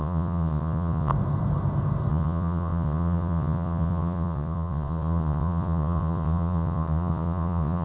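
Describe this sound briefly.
Steady cabin drone of a Boeing 777-200ER climbing out, heard from a window seat over the engine: jet engine and airflow noise with a deep even hum and a faint steady whine.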